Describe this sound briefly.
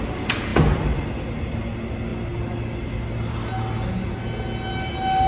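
New York City subway train coming into the station.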